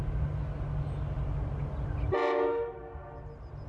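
A diesel freight locomotive sounds one short blast of its chord horn about two seconds in, over the steady rumble of the train's diesel engines as the train approaches.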